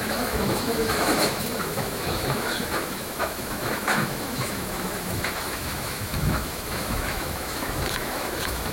Teatr Polski, Szczecin, Poland
The beginning of a strange performance.